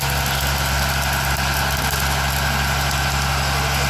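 A truck engine idling steadily: an even low hum with a constant hiss over it.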